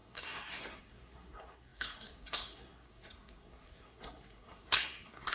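Close-miked chewing of a small piece of Khmer dessert, with four sharp mouth clicks: two about two seconds in and two louder ones about five seconds in.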